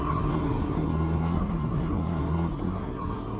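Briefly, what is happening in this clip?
Dirt bike engine running under a rider on a trail, its pitch rising and falling again and again as the throttle opens and closes.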